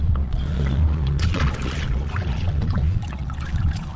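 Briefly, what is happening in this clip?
Water lapping and trickling against a bass boat's hull, over a steady low rumble.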